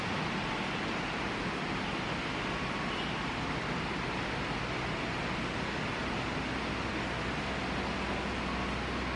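Argo Lawu executive passenger train departing, its coaches rolling past at low speed with a steady rumble and hiss of wheels on rails. A low steady hum grows stronger in the second half.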